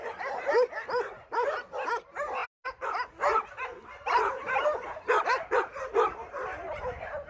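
Several shelter dogs barking and yipping at once behind kennel fences, a dense run of short, rapid, overlapping barks. The sound cuts out for a moment about two and a half seconds in.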